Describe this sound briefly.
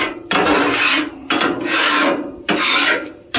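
Stainless steel griddle scraper dragged across a flat steel griddle top in repeated scraping strokes of uneven length, with short pauses between. It is clearing warm bacon grease off the griddle.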